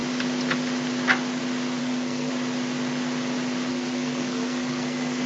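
Steady low electrical hum and hiss of the recording's background noise. Three faint small clicks come in the first second and a half.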